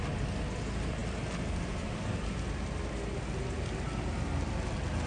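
Steady hiss of rain with the low, even running of a fork loader's engine as it moves a car on its forks.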